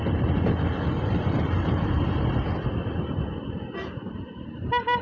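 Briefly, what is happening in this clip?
Motorcycle riding at speed, a steady rumble of engine and wind on the microphone.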